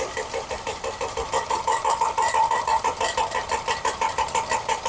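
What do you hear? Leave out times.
Weeden No. 670 electric toy steam engine running, with a fast, even ticking chuff from the engine and its belt-driven toy accessories turning.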